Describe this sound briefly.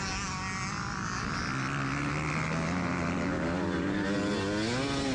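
TM Racing 250 motocross bike engine, heard from on the bike, revving hard as it is ridden around the track. Its pitch climbs and drops over and over as the rider opens and shuts the throttle and shifts.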